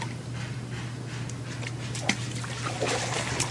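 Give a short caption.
Pool water splashing and sloshing as a man wades in carrying a person in his arms, a few irregular splashes over a steady low hum.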